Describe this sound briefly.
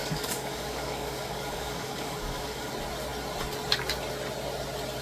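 Skillet of pork and red cabbage cooking over a gas burner: a steady soft hiss with a low hum, broken by a few light clicks and knocks.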